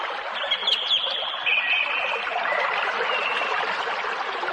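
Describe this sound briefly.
Steady rushing of running water, like a stream.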